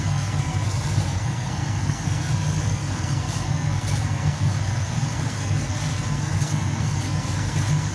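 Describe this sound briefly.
A steady low machine hum with a thin steady high tone running through it, unchanging throughout, with a few faint ticks.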